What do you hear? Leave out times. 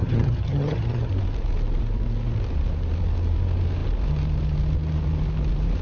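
Car driving in heavy rain, heard from inside.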